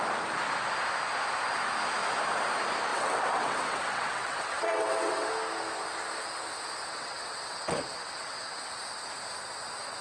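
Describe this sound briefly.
GE C40-9W and C40-8W diesel locomotives idling at a standstill, a steady rumble.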